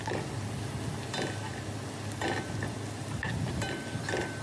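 Sliced onions frying in oil in a nonstick pot, sizzling steadily, while a wooden spatula stirs them, scraping and knocking against the pot about once a second.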